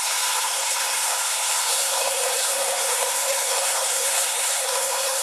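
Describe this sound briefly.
Angle grinder motor running at a steady high speed, a drill bit in its spindle boring into a wooden disc.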